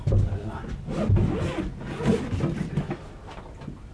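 Two sharp knocks, about a third of a second in and again a second later, as a lid is lifted and beers are fetched from a cooler, followed by softer rummaging and handling noises that die away near the end.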